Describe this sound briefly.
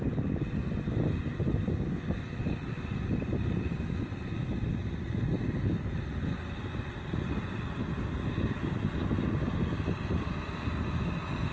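Kubota M6040SU tractor's four-cylinder diesel engine running steadily under load while it pulls a rotary tiller through flooded paddy mud, puddling the field for rice.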